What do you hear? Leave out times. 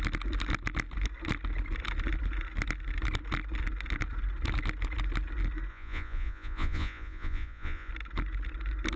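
Mountain bike rolling over a rocky dirt singletrack, heard through a camera mounted on the bike: a loud, steady low rumble with constant rattling and knocking as the bike jolts over stones.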